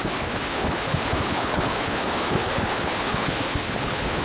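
Steady rushing of water and wind heard from a boat moving on the river.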